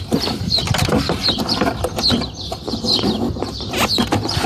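Scattered clicks and rustles of electrical wiring being handled and pulled through a car's interior, with birds chirping repeatedly in the background.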